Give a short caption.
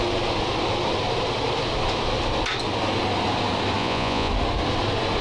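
Spray booth ventilation fans running with a steady, even rush of air.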